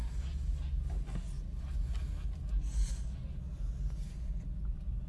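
Steady low rumble of a car heard from inside the cabin as it drives slowly.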